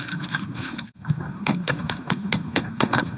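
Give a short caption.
A wooden tent stake being knocked into the ground with a rock.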